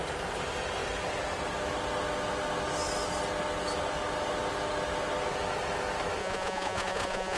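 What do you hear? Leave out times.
Steady flight-deck background noise of a Boeing 737 Classic full flight simulator: a constant rush with several steady hum tones.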